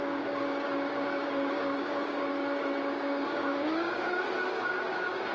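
High-powered countertop blender motor running loud and steady, blending a thick smoothie of seeds, banana, spinach and water. The whine steps up in pitch about three and a half seconds in.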